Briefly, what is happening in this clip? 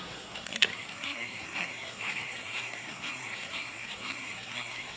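Baitcasting reel being cranked to retrieve a lure, giving a steady raspy whir with rapid clicking that the angler likens to a Yamaha RX King two-stroke motorcycle.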